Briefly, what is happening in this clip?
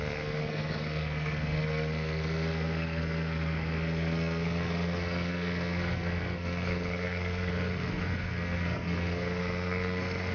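Engine and road noise heard from inside a moving vehicle: a steady drone with a low hum and a higher engine note that wavers slowly in pitch.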